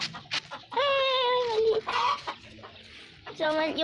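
Chickens calling: one long drawn-out call, sinking slightly in pitch, about a second in, a short call after it, and more calls starting near the end.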